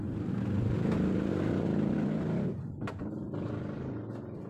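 A motor vehicle's engine running and passing by, swelling louder and then fading after about two and a half seconds, with a few sharp clicks near the middle.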